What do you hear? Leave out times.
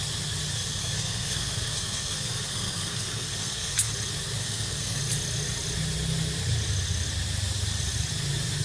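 Steady outdoor ambience: an even high hiss over a low rumble.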